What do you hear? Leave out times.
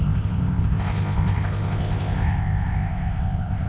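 Ford F1000 pickup's turbo diesel engine heard from inside the cab while driving, running under load with its speed rising and falling.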